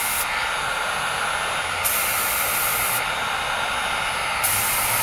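Badger 250 airbrush spraying leather print colour, hissing in three bursts of about a second each over a steady background hiss.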